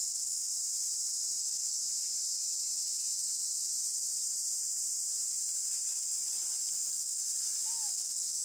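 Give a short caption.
A dense chorus of insects making a loud, steady, high-pitched drone, with a few faint clicks now and then.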